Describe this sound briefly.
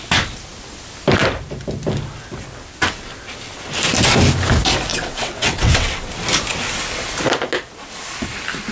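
A large OSB sheet being handled and set against timber wall studs: irregular thuds and knocks of board on wood.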